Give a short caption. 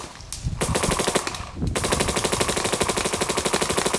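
Bob Long Insight electropneumatic paintball marker firing.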